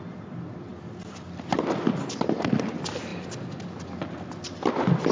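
Tennis point on an indoor hard court: a sharp racket strike on the serve about a second in, then a quick run of ball bounces and racket hits, and two more hard racket strikes near the end.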